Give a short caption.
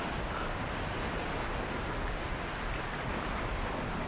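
Steady wind buffeting the microphone over rippling, lapping water at a river mouth.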